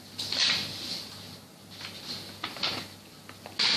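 A sheet of paper being slid into a folder: rustling and handling noises with a few sharp clicks, the loudest one just before the end.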